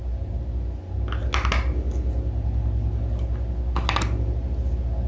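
A few small plastic clicks in two short clusters, from a TV remote being handled and its buttons pressed, over a steady low hum.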